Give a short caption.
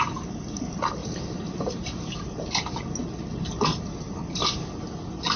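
Small waves lapping and slapping against the hulls of two boats tied side by side.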